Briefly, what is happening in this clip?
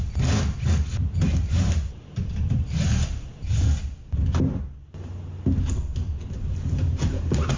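Handling noises of PC parts and their cardboard packaging: a run of knocks, clunks and rustles over a constant low hum as a power supply is taken out of its box.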